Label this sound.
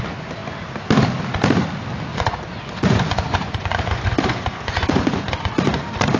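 fireworks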